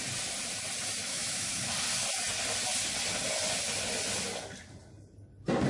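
Kitchen tap running into a metal pot in a stainless sink, a steady hiss of water that stops about four and a half seconds in. About a second later, a short loud knock.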